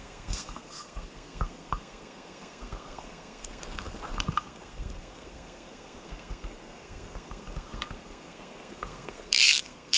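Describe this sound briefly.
Footsteps crunching through dry leaf litter and twigs.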